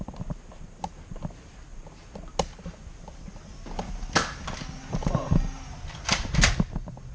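Irregular footsteps and knocks with small clicks, as of a player walking and handling a toy blaster. The loudest knocks come a little past halfway and again near the end.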